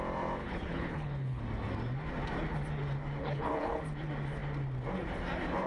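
Volkswagen Golf Mk1 GTI rally car's four-cylinder engine heard from inside the cabin at rally pace. Its pitch drops about a second in, climbs again and holds, then rises once more near the end.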